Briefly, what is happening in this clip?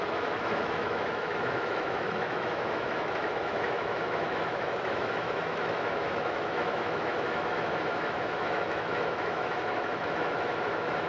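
Monarch 21" x 54" heavy-duty toolroom lathe running under power, its geared headstock turning the 15-inch four-jaw chuck: a steady, even mechanical whir with several constant gear tones. It runs smoothly and sounds good, the sign of a well-kept, low-hour machine.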